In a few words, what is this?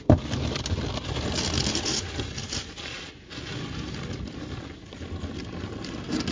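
snow shovel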